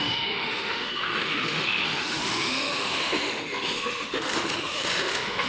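Tata tipper truck's diesel engine running steadily.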